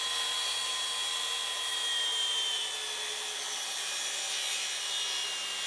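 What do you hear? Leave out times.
Makita cordless track saw crosscutting a solid pine door.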